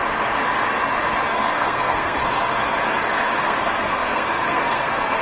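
Handheld electric heat gun running steadily: an even hiss of its fan blowing hot air onto denim.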